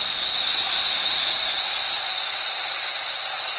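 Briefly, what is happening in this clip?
Sawmill band saw running and ripping through a thick wood slab as it is fed by hand: a loud, steady, hissing whine.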